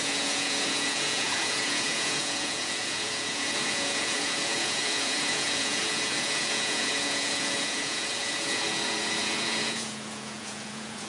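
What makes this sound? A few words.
motor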